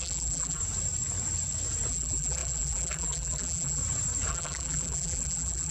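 Steady high-pitched insect drone over a low rumbling background, with a few faint rustles in dry leaves.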